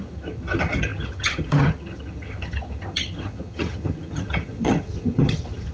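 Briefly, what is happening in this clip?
Close-up eating sounds of raw oysters: wet slurping and chewing, with light clicks of chopsticks and a metal spoon against oyster shells and the sauce bowl.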